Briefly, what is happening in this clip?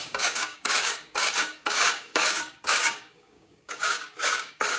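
Frozen shortcrust dough being grated on a metal box grater.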